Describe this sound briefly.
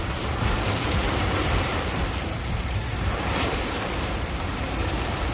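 Heavy rain pouring down onto concrete pavement, a dense, steady hiss.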